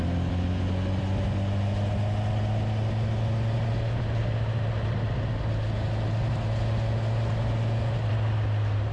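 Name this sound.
motorcycle engine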